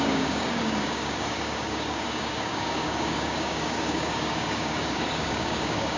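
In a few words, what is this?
truck engine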